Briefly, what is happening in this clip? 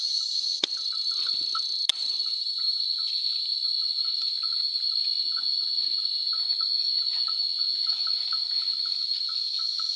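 Insects droning in a steady, high, even whine.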